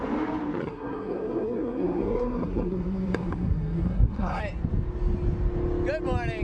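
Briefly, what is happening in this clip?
Sports car engines accelerating, heard from inside an open-top convertible.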